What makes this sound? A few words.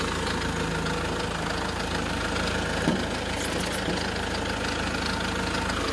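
tractor engine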